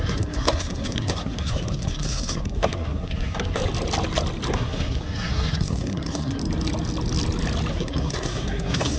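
A hooked milkfish (bangus) thrashing at the water's surface near the rocks as it is played on a rod: scattered small splashes and clicks over a steady low rumble.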